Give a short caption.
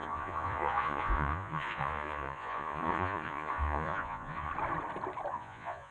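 Sea water sloshing and gurgling around the camera during snorkelling, an uneven wash of water noise with dull knocks now and then.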